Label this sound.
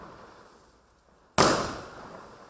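firework cake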